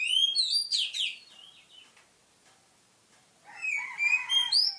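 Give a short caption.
Oriental magpie-robin (kacer) singing.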